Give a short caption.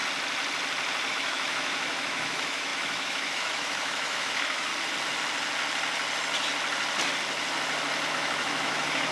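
Wood-Mizer LT50 Wide portable sawmill's engine idling steadily, the saw head parked and not cutting.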